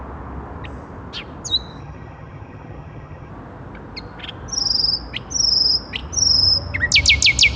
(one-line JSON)
{"title": "Waldeckpark, Berlin, Germany - Nightingale in full voice", "date": "2012-04-28 22:55:00", "description": "Berlin's nightingales are a joy to hear when coming home at night. Their songs from the dark interiors of parks, cemeteries, railway edges and playground bushes, are crystal clear even from a distance and they don't seem to mind if you approach more closely to listen. During late April and early May they are in full voice, particularly on warm nights.", "latitude": "52.51", "longitude": "13.40", "altitude": "37", "timezone": "Europe/Berlin"}